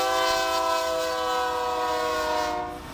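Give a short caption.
Freight locomotive horn blowing.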